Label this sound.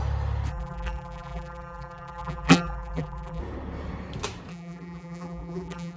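footsteps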